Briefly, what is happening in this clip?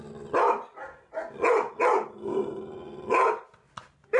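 Dogs barking about a dozen times, in single barks and quick pairs: a dog on a television video and a pet dog barking back at the screen.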